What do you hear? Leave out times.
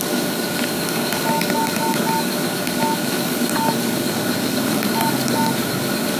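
Nokia 5130 XpressMusic keypad tones: short beeps, all at one pitch, as keys are pressed to scroll through the phone's menus. About ten beeps come at uneven spacing.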